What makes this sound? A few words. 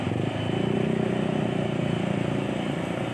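combine harvester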